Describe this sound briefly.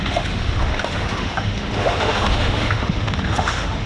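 Wind rumbling on the microphone over flowing river water.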